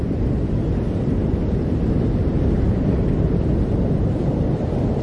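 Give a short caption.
Ocean surf: waves breaking in a steady rush of noise.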